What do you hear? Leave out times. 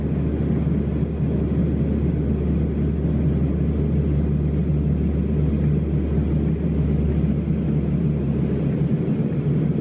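Steady, loud cabin drone of an Embraer EMB 120 Brasilia's twin turboprop engines and propellers in flight, heard from inside the cabin by the wing: a low hum with a rushing noise over it.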